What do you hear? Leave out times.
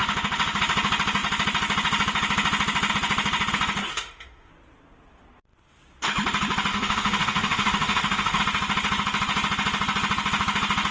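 Kawasaki Ultra 260X supercharged four-cylinder four-stroke engine spun on its electric starter with the plugs out for a compression test.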